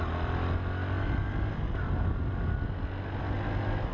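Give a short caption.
Honda TL125S's single-cylinder four-stroke engine pulling away and revving up through the gears.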